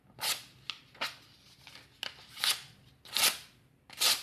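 Ganzo F758 knife's 440C steel blade slicing a hand-held sheet of paper with its tip: about five quick cuts, each a short crisp swish, the last two loudest. The clean cuts show a very sharp out-of-the-box edge.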